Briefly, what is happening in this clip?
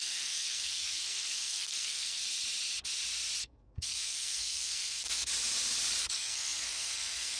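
Abrasive blast gun in a sandblasting cabinet spraying compressed air and grit onto small metal typewriter parts: a loud, steady hiss that cuts out briefly a few times as the trigger is released.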